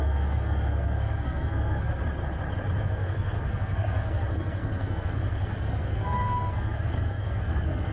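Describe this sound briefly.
Narrow-gauge diesel shunting locomotive running with a steady low engine drone.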